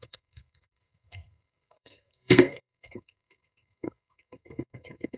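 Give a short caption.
Light, scattered taps and clicks of a paint marker dabbing dots onto a painted cup.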